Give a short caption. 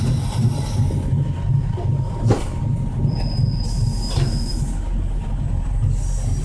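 MBTA commuter rail coach heard from inside while moving: a steady low rumble of wheels on rail, with a few sharp clunks.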